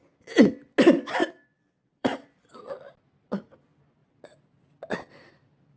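A voice coughing and gagging in a string of short bursts, loudest in the first second and a half, then fading into weaker coughs: the character is choking on filth.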